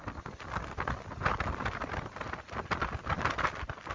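Strong gusting wind buffeting the microphone: a low rumble with irregular rapid flutters and knocks.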